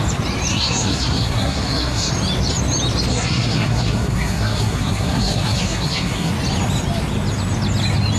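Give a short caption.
Many birds chirping and calling over a steady low outdoor rumble.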